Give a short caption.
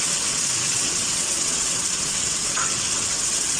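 Chopped vegetables sizzling steadily in a hot wok while a metal spatula stirs them.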